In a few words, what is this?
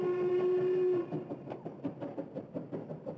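steam locomotive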